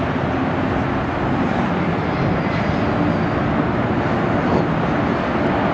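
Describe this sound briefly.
Boeing 747-400's four turbofan engines at takeoff thrust as the jet climbs out and passes overhead: a steady loud roar.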